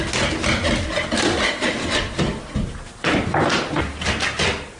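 Steel joint knife scraping and spreading plaster compound on plasterboard, in a run of short, irregular strokes that get louder about three seconds in.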